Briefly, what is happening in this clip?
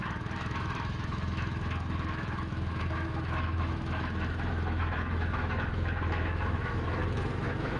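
Small petrol engine of a mini concrete mixer running steadily, driving the drum through a double pulley belt reduction.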